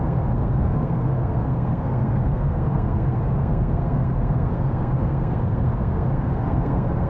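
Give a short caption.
Steady road and engine noise of a car driving, heard inside the cabin: a constant low drone with tyre hiss.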